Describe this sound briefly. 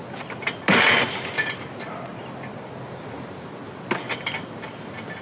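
A chained metal gate in a chain-link fence being shaken.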